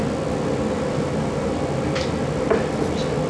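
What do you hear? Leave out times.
Crab shell cracking and snapping as it is broken apart by hand: a few sharp cracks.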